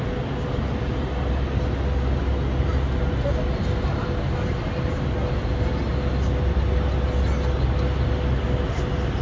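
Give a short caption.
Steady jet airliner cabin noise in flight.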